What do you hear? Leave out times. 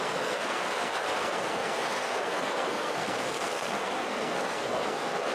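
Steam and boiling water venting from the fumaroles and hot springs of a volcanic thermal field: a steady rushing hiss.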